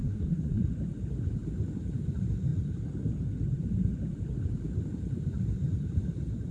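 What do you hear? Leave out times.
A white domestic goose honking in quick, short calls.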